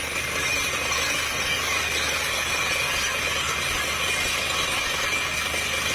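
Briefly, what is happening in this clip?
Truck-mounted water well drilling rig drilling down-the-hole with an air hammer: a loud, steady clatter and rush of compressed air blowing rock dust up out of the borehole, over the rig's running engine and compressor.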